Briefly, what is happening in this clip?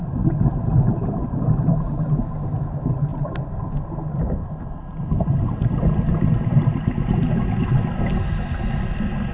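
Underwater ambience picked up by a submerged camera.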